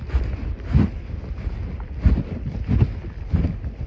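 Wind buffeting the microphone on horseback, with a regular soft thump about every two-thirds of a second in time with the horse's walking stride.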